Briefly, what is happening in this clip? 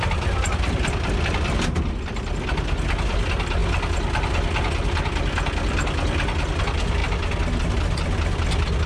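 UTB 445 DT 4x4 tractor's diesel engine running steadily under way, heard from inside the tractor's cab.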